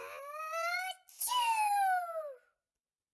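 A person acting out a big sneeze in a high voice: a rising 'ahh' of about a second, then a louder 'choo' that falls in pitch.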